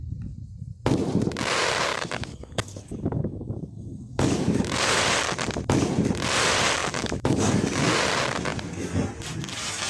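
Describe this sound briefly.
A Comet "Thunder" firework tube going off.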